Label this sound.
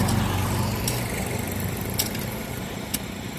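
vehicle engine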